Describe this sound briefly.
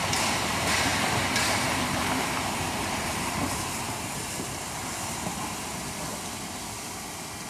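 Harz narrow-gauge steam tank locomotive (class 99.72 2-10-2T) running light and drawing near.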